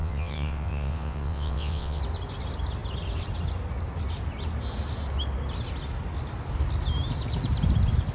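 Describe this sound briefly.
Outdoor ambience: a low rumble of wind on the microphone, with songbirds singing short, high chirping phrases throughout.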